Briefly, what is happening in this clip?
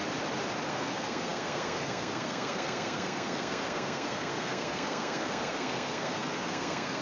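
Flash-flood water rushing and churning around concrete pillars: a loud, steady rush of turbulent water with no let-up.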